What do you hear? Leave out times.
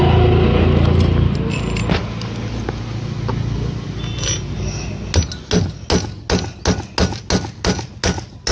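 Hammer striking a steel punch to pierce the wall of an HDPE pipe.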